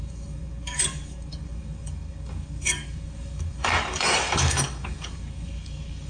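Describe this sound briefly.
Metal clinks and clanks of a bending iron working an orthotic stirrup clamped in a bench vise.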